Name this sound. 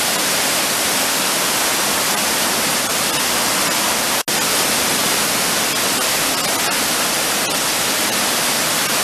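weir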